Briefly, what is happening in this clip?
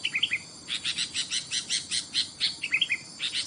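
Sooty-headed bulbul (kutilang) chattering in the fast 'cengkram' style: dense trains of sharp rapid chirps, broken now and then by short whistled notes.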